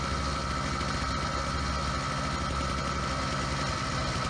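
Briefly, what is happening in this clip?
Xcooter Thunder scooter's small gas engine idling steadily, its Walbro carburetor's pilot screw freshly adjusted so that it now idles smoothly.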